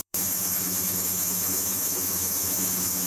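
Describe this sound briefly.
Ultrasonic cleaning tank with its liquid-circulation pump running.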